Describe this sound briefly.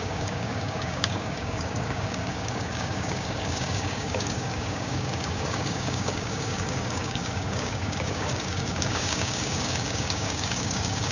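Oil sizzling in a frying pan with fried garlic, onion and mackerel.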